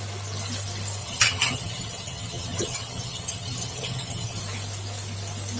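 Slices of khanom kheng (sticky rice cake) deep-frying in a wok of hot oil: a steady sizzle with scattered small crackles. There are two sharp clicks about a second in, likely the metal tongs knocking the pan.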